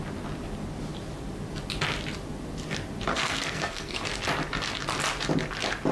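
Disposable plastic piping bag rustling and crinkling as it is handled and twisted shut, a short rustle about two seconds in, then steady crinkling through the second half.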